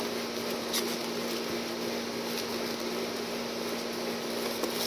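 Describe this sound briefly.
Steady appliance or fan hum with one constant low tone.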